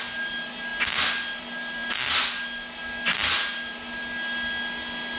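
110-volt MIG welder firing short crackling bursts about a second apart, with a pause of about two seconds near the end. The welds are stitched into pinholes in thin, rust-pitted steel sheet, with the wire speed set high to build up weld over the last one.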